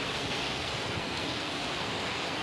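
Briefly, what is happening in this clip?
Steady rain falling on wet concrete pavement, an even hiss of drops splashing.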